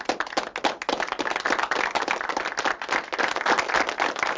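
Applause: a group of people clapping, dense and steady.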